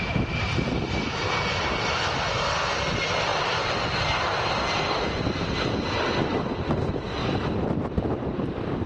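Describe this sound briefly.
Jet roar from the four turbofan engines of a C-17 Globemaster III on the runway.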